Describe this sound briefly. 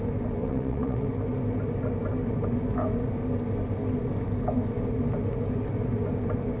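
Wooden spatula stirring sliced onions in a nonstick frying pan, with a few light taps of the spatula against the pan, over a steady low buzzing hum.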